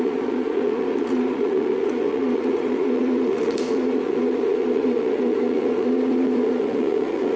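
CNC 3040 router running idle with no cutting, a steady electric hum with a constant low tone.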